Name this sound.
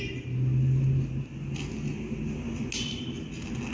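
hand tool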